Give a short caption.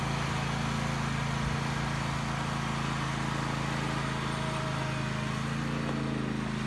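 Zero-turn riding mower's engine running steadily at an even pitch.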